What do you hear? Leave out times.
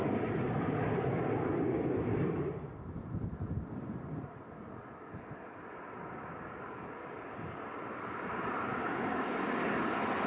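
F/A-18F Super Hornet fighter jets flying over in formation, their twin turbofan engines giving a loud, steady jet roar whose pitch sweeps down and back up as they pass.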